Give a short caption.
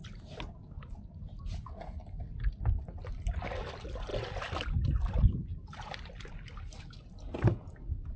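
Water dripping and splashing as a gill net is hauled in over the side of a small boat and fish are worked out of the mesh, with many light clicks and knocks of hands and net on the hull.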